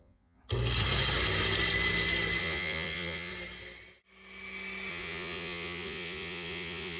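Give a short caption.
Glass-jar countertop blender puréeing hydrated dried chiles with meat broth.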